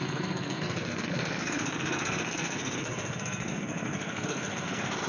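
Small motorcycle engine running close by, with a fast, even firing rhythm, over busy street noise.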